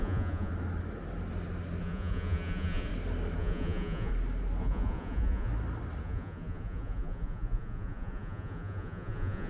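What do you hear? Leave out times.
Street traffic: several motor vehicles pass one after another, each swelling and fading over a steady low rumble.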